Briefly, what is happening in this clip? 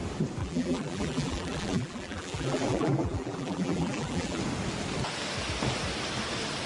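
Heavy thunderstorm downpour: dense, steady rain pouring onto pavement and parked cars, with thunder rumbling.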